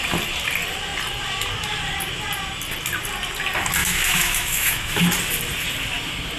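Water poured from a plastic bottle into a clear plastic cup, with a few light knocks of the bottle and cup being handled.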